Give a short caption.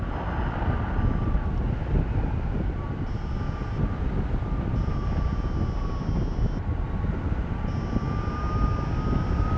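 Airflow buffeting the camera's microphone in flight.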